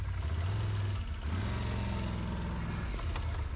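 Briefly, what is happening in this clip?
Quad bike (ATV) engine running as it rides a forest trail, with a heavy, uneven low rumble.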